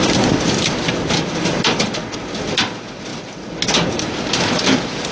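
Hail and rain pelting the roof and windshield of a minibus, heard from inside the cabin: a steady patter with irregular sharp hits of hailstones, a few of them louder.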